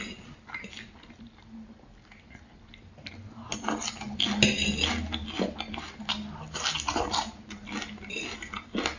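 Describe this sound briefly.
Close-up chewing and crunching of food, including bites of crisp lettuce and cabbage salad. The crunches come in irregular clusters, with now and then the clink of a knife and fork against a plate.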